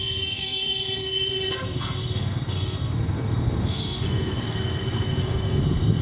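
Vehicle horn sounding over a truck's engine and road rumble: a blast of about two seconds, a shorter one, then another long blast a second later.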